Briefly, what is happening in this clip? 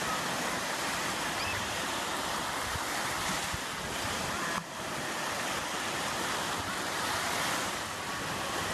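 Small waves washing onto a sandy beach, making a steady surf wash.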